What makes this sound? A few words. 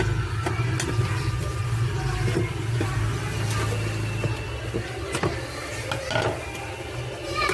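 screwdriver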